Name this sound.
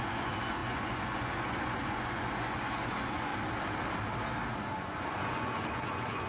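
truck engine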